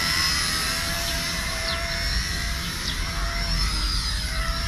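XK K110 mini electric RC helicopter in flight: a high motor and rotor whine whose pitch wavers gently as the throttle and pitch change.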